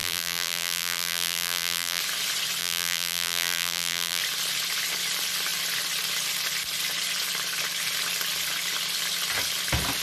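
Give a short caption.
Chicken pieces frying in olive oil in an aluminium wok: a steady high sizzle, with a few sharp pops now and then.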